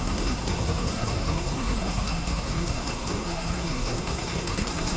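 Homemade Ringbom Stirling engine running on its own heat just after starting, making a faint, rapid, even ticking as its crank and flywheel turn, over a low steady rumble.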